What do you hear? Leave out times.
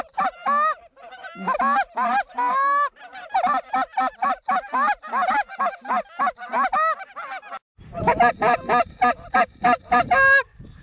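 Hand-blown goose calls sounding fast, repeated clucks and honks imitating Canada geese, calling to a flock coming in to the decoys.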